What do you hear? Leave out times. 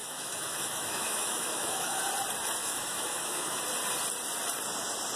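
Heavy rain falling steadily, an even hiss of downpour.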